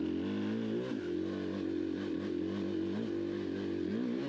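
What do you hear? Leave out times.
KTM dirt bike engine running under constantly changing throttle.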